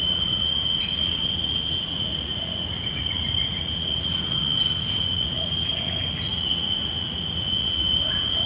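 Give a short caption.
Steady high-pitched chorus of insects, several even tones sounding at once over a faint low rumble.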